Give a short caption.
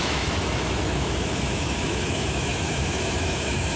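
A CAF-built São Paulo Metro Line 5-Lilac train pulling into an underground station platform: a steady low rumble.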